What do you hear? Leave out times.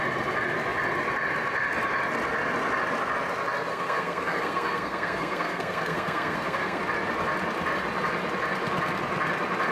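O gauge three-rail model train running along the track, a steady rolling and clicking of small wheels on the rails with the motor's hum, heard from a flat car in the train.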